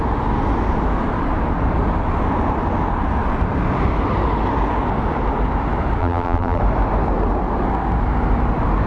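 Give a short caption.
Steady road traffic: cars and vans driving through a signalled junction and idling, with a continuous low engine rumble.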